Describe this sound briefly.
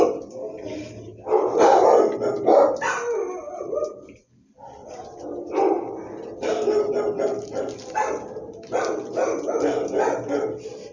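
Dogs barking in a shelter kennel, nearly without pause.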